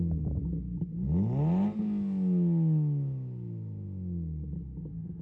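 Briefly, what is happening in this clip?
Mazda MX-5 Mk3's 2.0-litre four-cylinder engine breathing through a muffler-delete exhaust.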